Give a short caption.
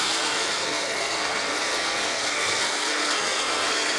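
Steady rattling clatter of machinery running, a rough even noise with no distinct tone.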